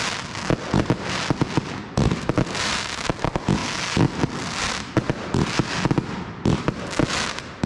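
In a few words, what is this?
fireworks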